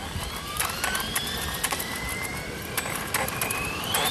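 Electric RC short-course truck driving on concrete. Its motor whine climbs steadily in pitch as it speeds up, then climbs again near the end, over tyre rumble and scattered sharp ticks.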